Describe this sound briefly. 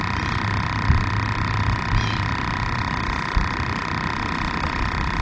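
Steady hiss of wind over the microphone and the open water.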